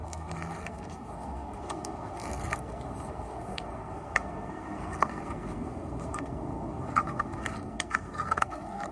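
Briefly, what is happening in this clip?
Irregular scraping and light clicks of a hand scraper on the edge of an aluminium control arm's bush bore, with the metal arm being handled.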